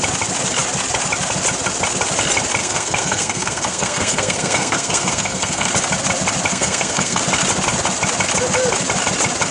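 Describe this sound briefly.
Vintage stationary engines running with a rapid, steady firing beat, the sound changing abruptly several times as one running engine gives way to another.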